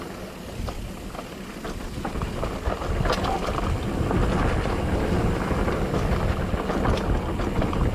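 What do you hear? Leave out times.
Mountain bike rolling down a dry dirt trail: wind buffeting the microphone over a low tyre rumble, with scattered rattles and clicks from the bike over bumps.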